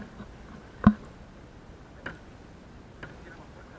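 A handful of sharp, irregular clicks and knocks, the loudest about a second in, the last near the three-second mark.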